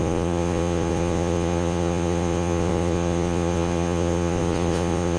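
Steady electrical mains hum with a faint hiss and nothing else: near silence.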